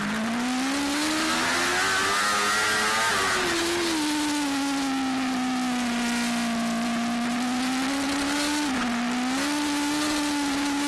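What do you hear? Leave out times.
BMW M1000RR superbike's inline-four engine at racing speed, heard from an onboard camera.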